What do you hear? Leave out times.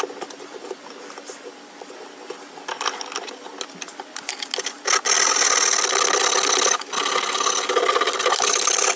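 A poplar lure blank clamped in a vise being hand-sanded with a strip of sandpaper.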